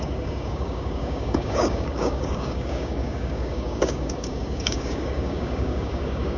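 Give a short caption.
Hands rummaging in a zippered fabric tool bag: a few short rustles and clicks, spaced irregularly, over a steady background noise.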